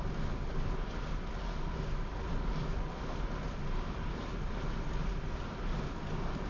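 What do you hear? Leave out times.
Wind buffeting the microphone of a camera carried on a moving bicycle: a steady, low rumbling noise that rises and falls unevenly.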